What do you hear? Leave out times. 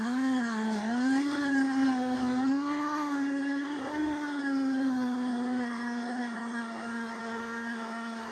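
SC-1589 multifunction countertop blender's motor running at high speed, crushing chunks of fruit.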